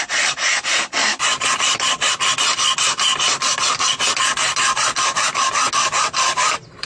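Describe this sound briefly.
Hand file rasping back and forth along a steel knife blade made from old bearing steel: a few separate strokes.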